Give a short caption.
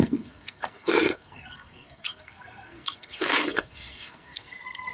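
Eating by hand: small clicks and wet sounds of fingers working watered rice in steel bowls.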